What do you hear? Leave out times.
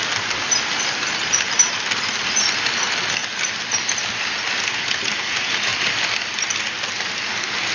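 HO scale model freight cars rolling past on sectional track: a steady rolling rattle of the wheels with sharp clicks now and then.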